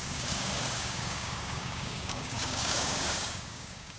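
Small waves washing onto a sandy shore, with wind buffeting the microphone in a low rumble. The sound fades somewhat near the end.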